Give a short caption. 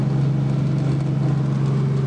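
Robinson R44 helicopter's piston engine and rotors heard from inside the cabin, a loud, steady drone with a strong low hum, as the helicopter lifts off and climbs.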